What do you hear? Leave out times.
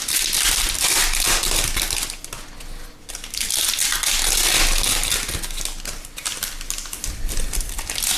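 Trading-card pack wrappers being torn open and crinkled by hand.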